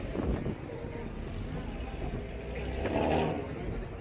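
A car engine running steadily at idle, with voices in the background that swell about three seconds in.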